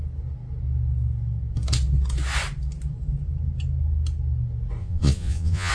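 Craft knife blade cutting through paper: a few short scratchy cuts, a pair about two seconds in and another pair near the end, over a low steady hum.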